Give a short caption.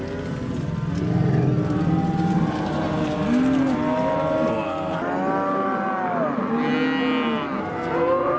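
A herd of cattle mooing and bawling as it is driven past, many calls overlapping and following one another without a break; the animals sound not happy.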